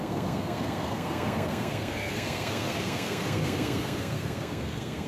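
Sea surf washing up a sandy beach: a steady rush of breaking water that swells and peaks about three and a half seconds in.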